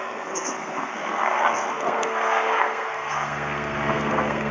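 Helicopter flying overhead: a steady rotor and engine noise, with a low hum coming up stronger about three seconds in as it draws closer.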